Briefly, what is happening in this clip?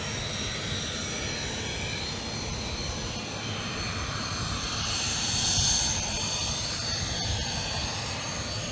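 Soko G-2 Galeb's Rolls-Royce Viper turbojet spooling up on engine start, a whine that climbs slowly and steadily in pitch as it gets louder.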